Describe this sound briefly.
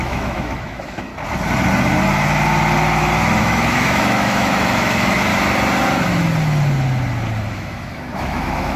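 Ural 4320 6x6 truck's diesel engine revving hard under heavy load as the log-laden truck pushes through deep mud.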